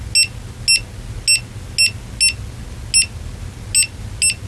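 Honeywell SG20 barcode scanner beeping about nine times at uneven intervals, one short high beep for each barcode it decodes in continuous-read mode, including a scuffed one.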